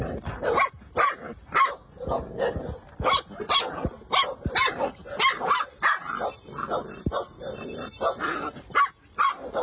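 Puppies play-fighting, giving a steady stream of short high yips and small barks, several a second.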